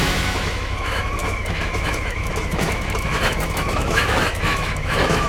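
Honda Africa Twin's parallel-twin engine running at low speed as a steady low rumble. Irregular knocks and rattles come from the bike's suspension and frame as it rolls over loose rocks.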